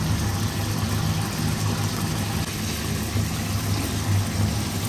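Tomato pasta sauce simmering and bubbling in a frying pan on a gas stove, over a steady low hum.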